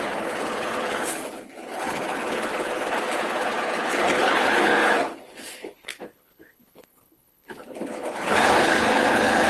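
Electric sewing machine stitching fast, in runs: it dips briefly about one and a half seconds in, stops for about three seconds from about halfway, then starts up again near the end. It is sewing seams along both sides of drawn diagonal lines on paired fabric squares to make half-square triangles.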